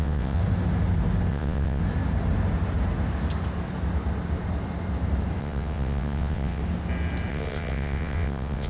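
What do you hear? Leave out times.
Diesel locomotives approaching at the head of a freight train, with a steady low engine rumble.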